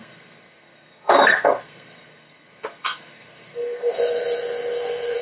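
A sharp clatter of kitchen utensils and bowl about a second in, then a few light knocks. Near four seconds a stand mixer's electric motor starts and runs with a steady hum and hiss.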